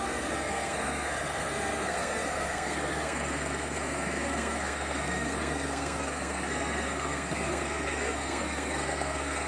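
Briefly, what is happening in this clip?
Borewell drilling rig running steadily while drilling: a loud, unbroken drone of the rig's engine and air compressor driving the drill.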